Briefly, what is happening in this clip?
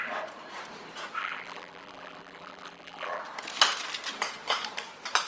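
Dogs play-fighting.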